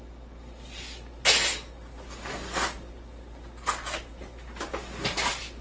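A few short rustling and knocking kitchen handling noises, the loudest about a second in, over a low steady hum.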